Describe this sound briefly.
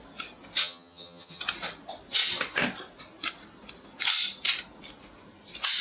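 Plastic toy revolver being cocked and fired: a series of sharp plastic clicks and snaps.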